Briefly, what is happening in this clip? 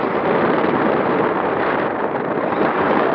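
Wind noise on the onboard camera of a Skua FPV flying wing in flight: a steady, dense rush of air with a faint steady tone underneath.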